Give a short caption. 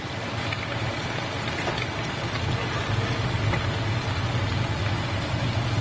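Fish fillets frying in oil and butter in a nonstick pan: a steady sizzle with small spatters, and a slotted spatula now and then tapping or scraping the pan. Under it runs a steady low hum.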